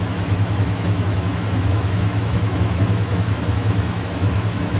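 Kitchen range-hood exhaust fan running, a steady low hum with an even rush of air.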